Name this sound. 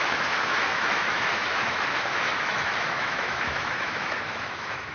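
applause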